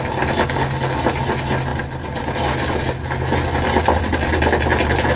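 Shaving brush being swirled through thick shaving-soap lather in a ceramic bowl, building the lather: a faint, soft, scratchy swishing. A low steady hum runs underneath.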